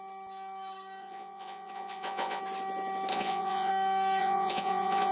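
Pneumatic nail gun firing a couple of sharp shots into a pine wheel-arch trim, over a steady machine hum that grows gradually louder.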